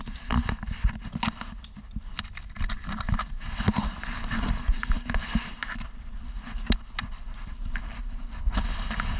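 Irregular clicks, knocks and rustling over a low rumble: handling noise from an action camera carried by someone moving about in zipline gear.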